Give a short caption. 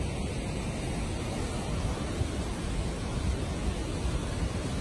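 Steady rushing of a muddy waterfall in heavy flood.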